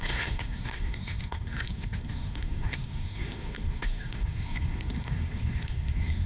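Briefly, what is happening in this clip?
Steel piston rings clicking against an S195 diesel piston as they are worked into the ring grooves by hand: sharp metallic ticks at irregular intervals, about a dozen in all.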